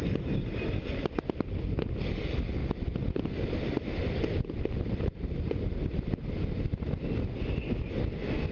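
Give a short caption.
Wind buffeting a GoPro's microphone during a snowboard run, a loud steady rumble, with the board scraping over packed snow and occasional short knocks.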